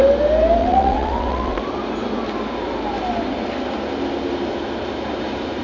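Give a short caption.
Interior of a LiAZ 6213.65 articulated city bus pulling away and driving.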